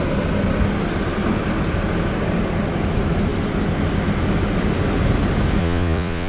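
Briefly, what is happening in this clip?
Street traffic ambience with a steady hum underneath.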